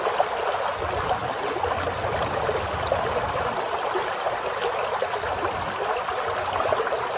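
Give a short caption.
Shallow creek running over stones: a faint, steady rush of flowing water, with a few small ticks here and there.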